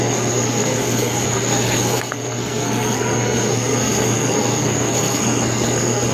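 Steady outdoor evening background: a continuous high insect trill over an even hiss and a low steady hum.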